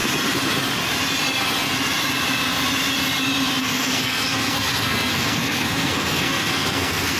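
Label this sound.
train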